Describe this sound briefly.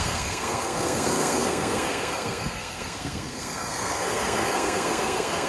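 Ocean surf: waves rushing in and washing back.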